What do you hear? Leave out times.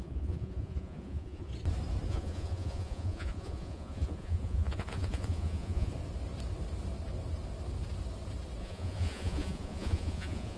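Cabin sound of a coach bus under way: a steady low rumble of engine and tyres with a faint engine drone, broken by a few short louder noises, the longest about half-way through.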